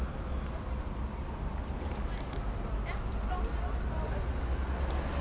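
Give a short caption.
Emergency vehicle siren wailing.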